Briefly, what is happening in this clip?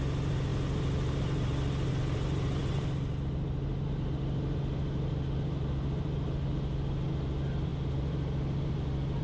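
Helicopter in flight heard from inside the cabin: a loud, steady drone of rotor and engine with a strong low hum.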